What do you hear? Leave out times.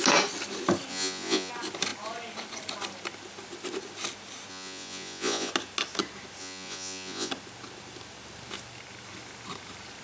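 Irregular clicks, taps and light knocks of a GHD hair straightener's plastic heater-plate housings and parts being handled and fitted together on a workbench.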